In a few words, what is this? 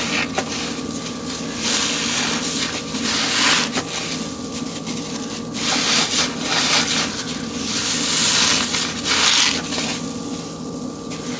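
sponge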